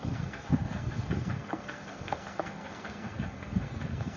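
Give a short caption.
Spatula stirring cooked butter beans and onion-tomato masala in a nonstick kadai, with irregular scrapes and clicks against the pan.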